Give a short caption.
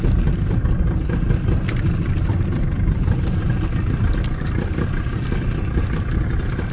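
Fishing boat's engine idling steadily, a constant low drone with no change in speed.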